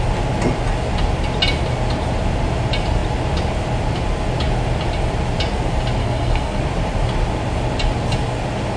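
Scattered light metallic clicks, irregular and about one or two a second, as cylinder head bolts and their washers are turned in by hand. A steady low hum runs underneath.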